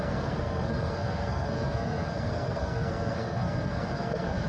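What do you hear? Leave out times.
Steady outdoor background noise.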